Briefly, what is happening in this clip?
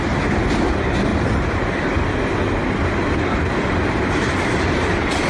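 R143 subway car running along the track, heard from inside the car: a steady rumble of wheels on rail with a few faint clicks.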